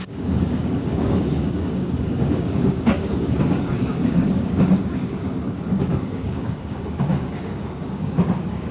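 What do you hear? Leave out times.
Passenger train running at speed, heard from inside the carriage: a steady low rumble with irregular knocks and clatter from the wheels on the rails.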